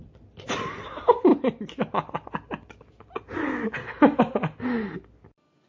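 A person laughing in two bouts of breathy giggles, cutting off suddenly about five seconds in.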